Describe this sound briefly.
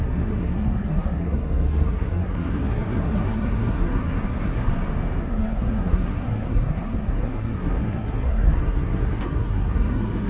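Cab noise of a Dennis Eagle Elite refuse truck driving slowly: a steady diesel engine rumble with road noise, swelling a few times as it pulls away.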